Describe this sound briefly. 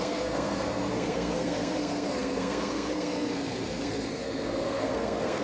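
A pack of World of Outlaws winged sprint cars racing on a dirt oval, their methanol-burning 410 cubic-inch V8 engines running flat out, with the pitch rising and falling through the turns.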